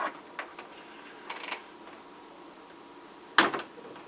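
Several light clicks and knocks from objects being handled, then one sharp, much louder clack about three and a half seconds in.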